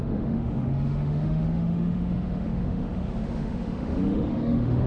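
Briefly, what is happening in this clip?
Sea-Doo jet ski engine running under throttle with water rushing and wind.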